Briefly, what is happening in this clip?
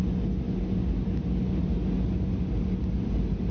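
Airbus A320 cabin noise on final approach, heard from a window seat by the wing: steady engine and airflow rumble with a constant low hum.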